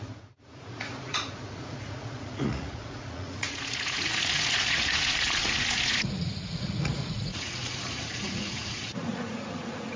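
Chicken wings frying in hot oil: a loud, even sizzling hiss for about two and a half seconds, then a quieter sizzle for about three more.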